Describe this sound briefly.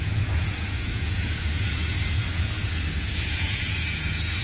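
Double-stack intermodal freight cars rolling past: a steady, loud low rumble of steel wheels on the rails with a hiss over it.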